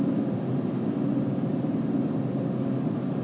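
Steady road noise inside a pickup truck's cabin at highway speed: an even low rumble of tyres and engine that does not change.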